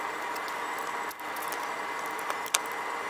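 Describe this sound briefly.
Steady electrical hum with a few light clicks and rustles from small tools and parts being handled on a workbench. The hum breaks off and changes abruptly several times.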